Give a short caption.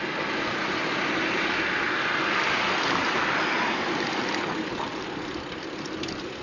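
Steady rushing of wind and road noise on a bicycle-mounted camera while riding along a street.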